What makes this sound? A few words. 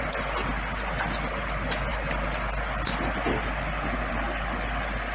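background noise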